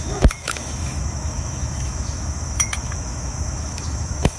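Steady high trill of crickets chirping, broken by a few sharp clicks: a loud one about half a second in, a lighter one just after, a faint pair near three seconds, and another loud one near the end.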